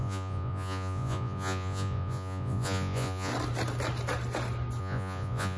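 A wooden stick stirring and poking wet concrete in a steel brake-rotor form, making a run of short, irregular scraping clicks that come thickest in the middle and fall off toward the end. A steady low hum runs underneath.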